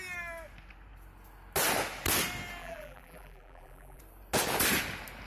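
Large aerial firework going off: two pairs of loud, sharp bangs about half a second apart, the first pair about one and a half seconds in and the second about four seconds in.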